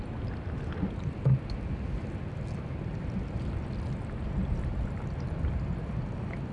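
Pickling liquid pouring from a plastic jug into glass jars of mixed vegetables, a steady trickle, with one short knock about a second in.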